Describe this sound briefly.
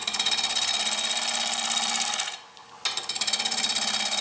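Wood lathe running with a steady high whine while a gouge roughs down a green locust log held only in a scroll chuck.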